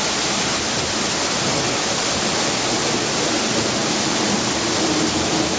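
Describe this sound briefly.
Heavy downpour of rain: a steady, loud hiss with no let-up.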